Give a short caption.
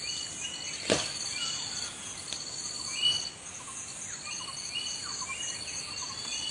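Forest ambience: insects shrilling in a steady chorus of evenly repeated pulses, with birds giving many short falling chirps. A few sharp knocks stand out a handful of times.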